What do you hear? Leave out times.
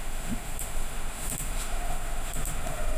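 Computer mouse clicking: a few scattered sharp clicks, some in quick pairs or threes, as components are selected and aligned in PCB design software.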